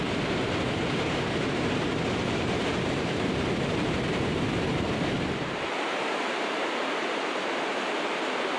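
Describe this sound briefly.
Steady wash of ocean surf breaking on a sandy beach.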